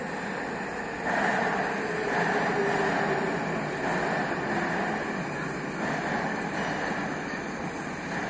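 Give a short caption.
Moscow Metro train running through the station, a steady rumble with rail noise that echoes under the vaulted hall.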